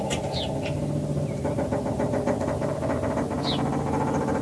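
GM 6.2-litre diesel V8 running steadily just after a cold start at around 30 °F, with the block heater not plugged in overnight.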